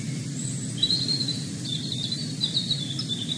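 Small birds chirping and twittering, starting about half a second in, over a low steady background rumble.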